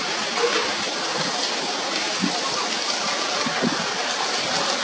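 A steady rushing noise, like running water or wind, with a faint short tone about half a second in.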